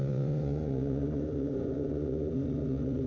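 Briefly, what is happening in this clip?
2016 Honda CBR1000RR inline-four through a Toce aftermarket exhaust, heard from the rider's seat on the move.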